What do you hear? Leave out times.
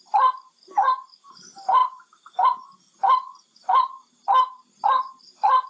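White-breasted waterhen calling.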